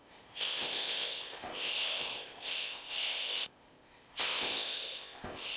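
Hissing whoosh noises, about six swells of up to a second each, with a sudden break of most of a second near the middle.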